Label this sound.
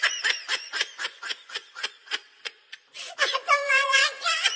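laughter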